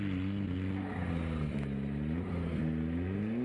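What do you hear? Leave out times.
Engines of off-road trial 4x4s revving hard, their pitch rising and falling repeatedly as they claw up a steep muddy slope.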